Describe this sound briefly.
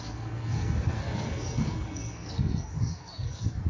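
Small birds chirping over the low rumble of street traffic.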